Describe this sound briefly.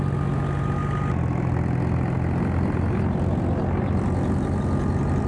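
Tractor-powered wheat thresher running with the tractor's engine driving it: a loud, steady mechanical drone under a high steady whine.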